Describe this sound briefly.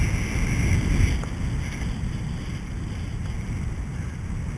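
Airflow buffeting the microphone of a camera carried in free flight under a paraglider: a steady, rumbling wind noise with no engine.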